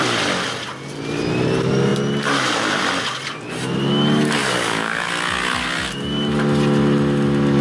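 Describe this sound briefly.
Claas Xerion 5000 tractor driving a TP 400 wood chipper through whole tree trunks: a steady rushing noise of wood being chipped and blown out, over the tractor's engine.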